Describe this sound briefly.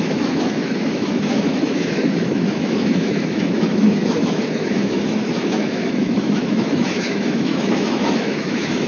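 A long rake of BCNA covered freight wagons rolling steadily past close by: a continuous rumble of steel wheels on rail, with occasional sharper clacks as the wheels cross rail joints.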